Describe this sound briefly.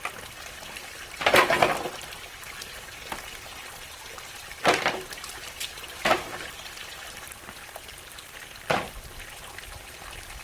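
Water pouring steadily from a pipe outlet into a pond, with scattered sharp knocks and clatters of bamboo tubes and poles being handled.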